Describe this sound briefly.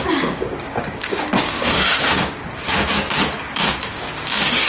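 Packing tape being pulled off the roll and pressed onto a cardboard box.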